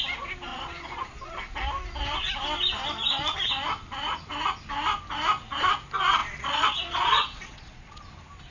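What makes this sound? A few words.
chicken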